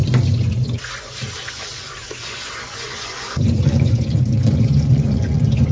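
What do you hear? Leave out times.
Tap water pours into a stainless steel tray of raw baby octopus in a sink while hands rub and squeeze the octopus in the water. The running water switches abruptly a few times between a thin, hissing spray and a deeper, fuller gush.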